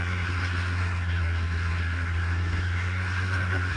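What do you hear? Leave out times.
Arctic Cat snowmobile engine running at a steady cruising speed, a constant low drone that holds even throughout.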